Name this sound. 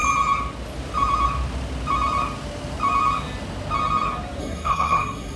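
reversing alarm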